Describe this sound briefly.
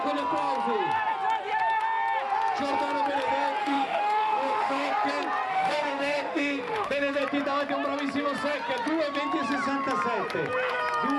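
Trackside spectators shouting and cheering runners on toward the finish of a middle-distance race, many voices overlapping without a break.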